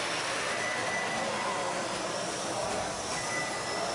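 Several 1/12-scale electric RC pan cars with 17.5-turn brushless motors running laps on a carpet track: a steady mix of motor whine and tyre noise, its pitch wavering as the cars speed up and slow down.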